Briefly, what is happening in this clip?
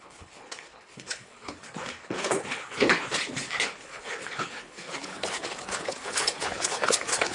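A golden retriever puppy moving about excitedly on a leash.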